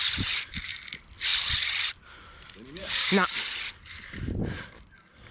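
Spinning reel being wound in short turns while a hooked fish is played in on a bent rod, with a few low knocks from handling the rod.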